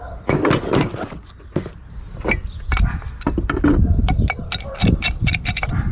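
Metal parts being handled: a gas valve, black iron gas pipe and pipe wrench clinking and knocking against each other and the plastic work table, with two louder knocks about half a second in and scattered lighter clicks after.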